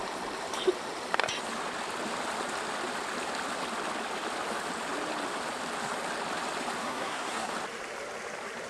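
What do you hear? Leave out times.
Shallow stream running over rocks, a steady rushing noise, with a few short sharp knocks scattered through it.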